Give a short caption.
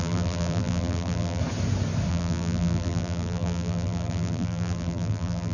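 A steady low drone with an even hiss over it, like an engine running somewhere off, continuous throughout with no clear breaks.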